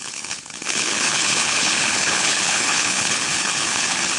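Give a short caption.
Tailgater ground firework fountain going off: a continuous hiss thick with rapid crackles as it sprays sparks and crackling stars.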